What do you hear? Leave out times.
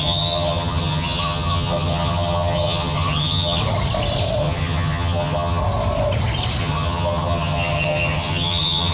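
Outdoor ambience of birds calling over insect buzz.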